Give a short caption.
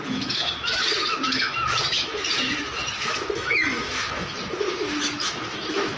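Pigeons cooing in low, wavering calls, over many small cage birds chirping.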